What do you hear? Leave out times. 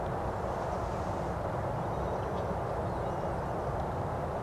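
Steady low background rumble and hiss, with a couple of faint ticks.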